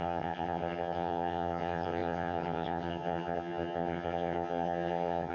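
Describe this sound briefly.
Underwater bubbling.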